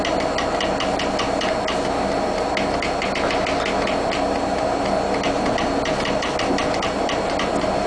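Floppy-drive stepper motors of a homemade three-axis CNC pen plotter stepping as it plots: runs of sharp ticks, several a second, broken by short pauses.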